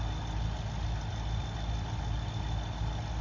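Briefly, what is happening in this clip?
Heavy engines of a floating sand-dredging barge and a working crawler excavator running steadily, a low pulsing rumble with a thin, steady high whine.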